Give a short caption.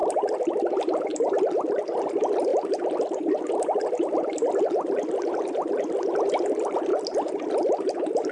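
Steady, continuous bubbling water, a dense unbroken stream of small bubbles at an even level.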